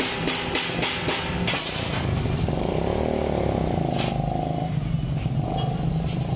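Three-roll plate bending machine running: its electric motor and gear train hum steadily as a thin steel sheet is fed through the rolls and curved, starting about one and a half seconds in, with a whine that rises and falls in the middle. Before that, a quick regular ticking, about three a second.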